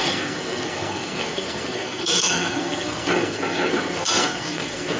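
Metal spatula clanking against a metal kadai as radish pakoras are turned in the oil: a quick double clank about two seconds in and another about four seconds in, over the steady sizzle of the deep-frying.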